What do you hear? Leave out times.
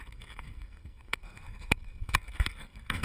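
Sharp knocks and clicks of an action camera being handled and turned around, scattered through.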